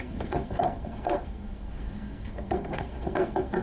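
Light clicks and taps of hands handling a miniature dollhouse and its small pieces, a few at a time, with a quick cluster near the end.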